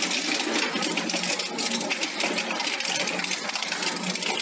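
Twin-shaft industrial shredder running, its hooked cutter discs turning with a dense, rapid metallic clatter over a steady motor hum.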